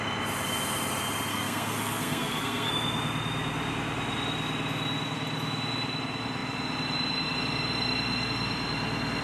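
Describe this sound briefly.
DB class 218 diesel-hydraulic locomotive with an Intercity train drawing in close by: a steady low engine hum under a high squeal that rises slightly in pitch.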